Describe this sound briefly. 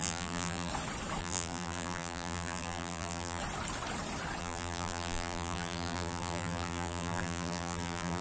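Water trickling steadily down the tiers of a stone garden fountain into its basin.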